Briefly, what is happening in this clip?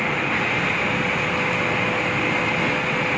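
Steady rushing noise of a commercial kitchen's extraction ventilation.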